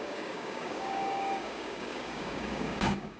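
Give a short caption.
Aerial fireworks going off.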